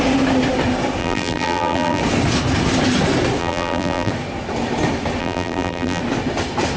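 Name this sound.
train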